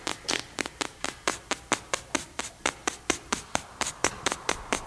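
Soft, quick, fairly even tapping or clicking, about five or six taps a second.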